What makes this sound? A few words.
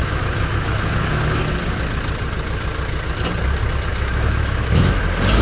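diesel engine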